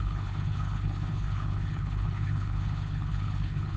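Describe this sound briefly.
Heavy construction-machine diesel engine running steadily at a constant low speed, a deep even drone with no revving.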